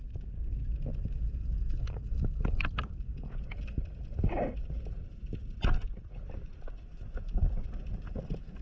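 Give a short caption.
Muffled underwater rumble of water moving past the diver and camera, with scattered small clicks.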